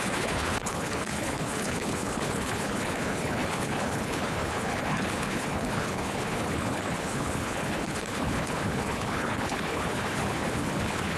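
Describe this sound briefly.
Heavy wet snow falling and pattering on surfaces.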